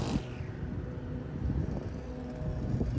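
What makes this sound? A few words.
string trimmer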